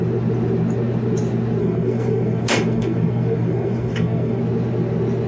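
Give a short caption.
A steady low hum with several pitched tones throughout.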